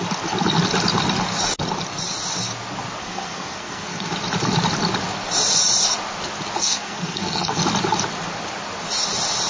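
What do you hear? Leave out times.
Scuba diver breathing through a regulator underwater.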